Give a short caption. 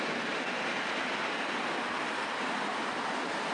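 Electric-locomotive-hauled passenger train arriving alongside the platform, its coaches rolling close past: a steady, even rushing noise of wheels on rail.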